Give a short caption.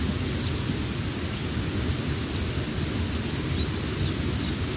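Countryside outdoor ambience.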